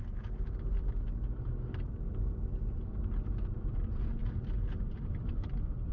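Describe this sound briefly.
Car heard from inside the cabin while driving.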